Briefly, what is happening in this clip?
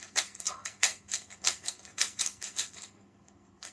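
Plastic 3x3 Rubik's Cube being turned fast by hand during a solve.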